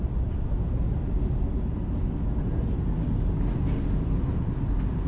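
Steady low rumble and hiss of a Vande Bharat Express (Train 18) electric train running at speed, heard from inside the passenger coach: wheel and track noise. It cuts off abruptly just before the end.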